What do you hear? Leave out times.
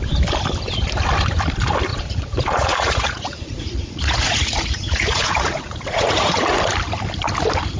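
Shallow flooded-paddy water splashing in irregular bursts as hands grab at a struggling fish.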